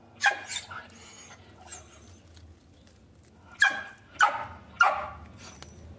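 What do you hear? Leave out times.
A dog barking repeatedly: short single barks in quick groups of two to four, with pauses between the groups.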